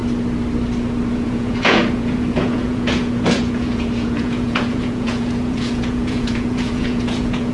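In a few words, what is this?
cupboard door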